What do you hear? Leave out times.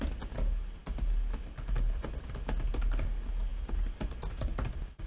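Typing on a computer keyboard.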